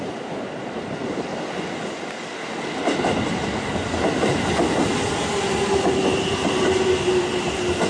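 Wheels of a towed Tobu 60000 series electric train rolling slowly over rail joints and points as the consist pulls away, with clicks and clacks starting about two and a half seconds in. A steady squeal from the wheels on the curve joins them in the second half, over wind on the microphone.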